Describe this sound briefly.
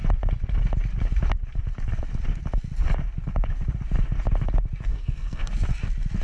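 Quick, uneven footfalls and rustling undergrowth as a person runs through brush, with wind rumbling on the microphone throughout.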